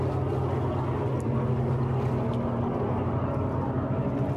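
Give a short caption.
A boat engine running steadily with a low, even hum.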